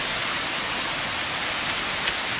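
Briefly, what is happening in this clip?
A few sharp taps as fried chicken drumsticks are set down on a metal tray, against a steady hiss.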